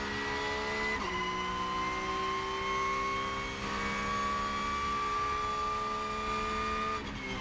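Porsche 992 GT3 Cup's naturally aspirated flat-six at full throttle, revving above 8,000 rpm, heard from inside the cockpit. It upshifts from fourth to fifth about a second in, climbs steadily in fifth, then drops in pitch near the end as the driver lifts off for braking.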